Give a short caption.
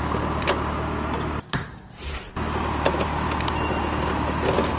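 Steady low rumble and hiss of wind on the microphone from an approaching storm, with a few light clicks.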